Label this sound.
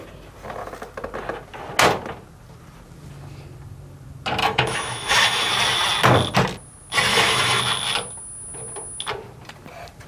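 cordless driver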